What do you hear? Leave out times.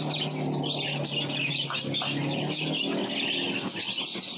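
Dense, steady chatter of many caged birds chirping at once.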